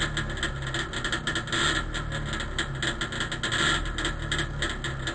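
Trabant's two-cylinder two-stroke engine idling, heard from inside the stripped race car's cabin. It runs with a fast, even pulse, and the sound swells slightly about every two seconds.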